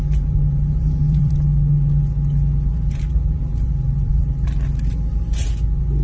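Soft handling sounds of a gloved hand stuffing shredded vegetables into a whole snapper on aluminium foil: a few short crinkles and rustles, the sharpest about five seconds in, over a steady low hum.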